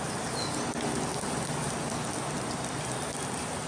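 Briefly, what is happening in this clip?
Small campfire of dry sticks and brush burning, a steady hiss of flames with a few sharp crackles and pops.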